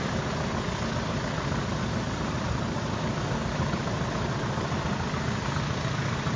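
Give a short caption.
Diesel-hauled heritage train running at steady speed, heard from an open carriage window: a constant diesel engine drone with wheel and rail noise. A thin high whine wavers over it.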